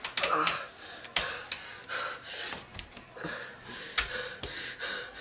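A frightened young man breathing hard and gasping in quick, ragged breaths, with a couple of sharp knocks.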